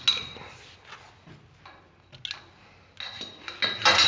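Large aluminium scaffold hooks knocking and clicking against the metal scaffold tubes as they are hooked on and moved: a few sharp clicks, then a longer metallic clatter with ringing, loudest about four seconds in.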